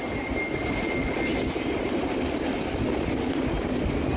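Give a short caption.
Steady road-traffic rumble of a busy city street with double-decker buses standing at their stops.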